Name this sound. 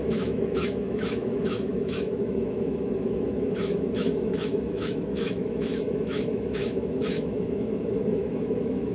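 scale scraping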